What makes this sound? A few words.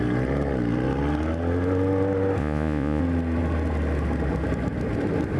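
motorcycle engine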